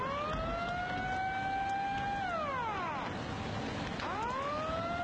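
Outdoor tsunami warning siren wailing twice: each wail rises, holds a steady pitch, and the first falls away about two and a half seconds in. Under it runs a steady rushing noise.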